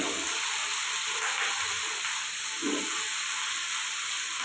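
Diced potatoes, wet from soaking in water, sizzling as they fry in hot oil with cumin seeds: a steady frying hiss.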